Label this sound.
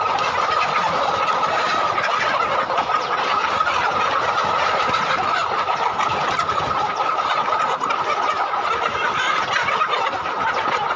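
chicken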